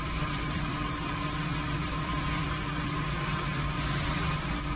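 Steady low mechanical hum with a few fixed tones, from an unseen machine or appliance; about four seconds in, a faint rustle of fabric as a French bulldog puppy squirms in a plush dog bed.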